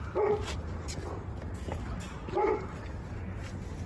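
A dog barking twice, two short sharp barks about two seconds apart.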